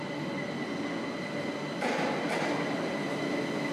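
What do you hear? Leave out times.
Madrid Metro Line 9 train running into an underground station and coming to a stop along the platform.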